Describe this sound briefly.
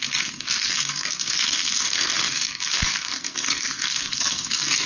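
Thin plastic kit bag crinkling and rustling as hands work a smaller bag of clear parts out of the main bag.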